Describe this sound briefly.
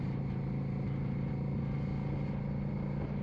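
2016 Yamaha V Star 650 Custom's air-cooled V-twin engine running at a steady cruising speed, its low pitch holding nearly constant.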